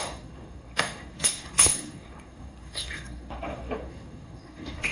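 Eggs being cracked open against metal over a stainless steel bowl: a few sharp clinking taps in the first two seconds, the loudest with a brief metallic ring, then softer handling sounds as the shells are pulled apart.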